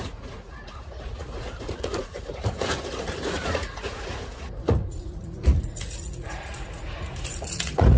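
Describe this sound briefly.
Rustling and clinking of things being handled as plants are picked up and carried.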